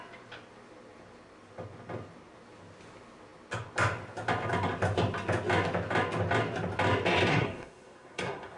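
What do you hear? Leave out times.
Knocks and plastic-on-metal clatter as a replacement baffle is fitted to a dryer drum.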